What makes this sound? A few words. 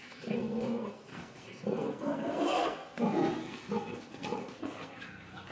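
pig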